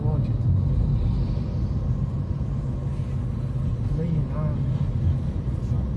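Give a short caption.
Steady low rumble of road and engine noise from inside a moving car.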